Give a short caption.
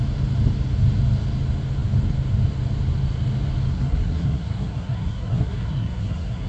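An engine idling steadily with a low rumble.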